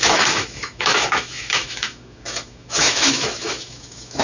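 Packaging rustling and crinkling in several short bursts: a plastic gummy-candy bag being handled and put down, and hands moving through tissue paper in a box.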